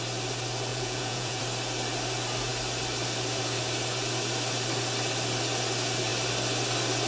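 Steady low hum under an even hiss, holding level throughout with no distinct events.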